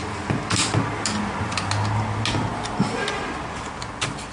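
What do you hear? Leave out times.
Sharp plastic clicks and taps at irregular intervals.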